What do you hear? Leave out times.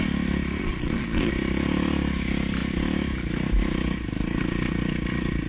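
Dirt bike engine being ridden on a trail, revving up and down with the throttle, with occasional knocks and rattles from the bike over rough ground.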